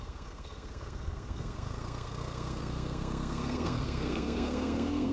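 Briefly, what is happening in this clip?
Dirt bike engine riding along.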